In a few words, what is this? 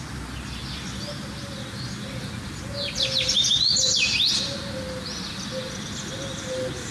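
bird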